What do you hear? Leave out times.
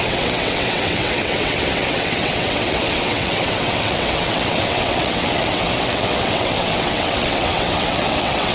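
Steady rushing of water falling over a dam's stepped weir.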